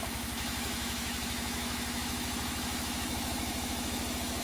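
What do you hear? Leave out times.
Large sawmill band saw running with a steady engine drone.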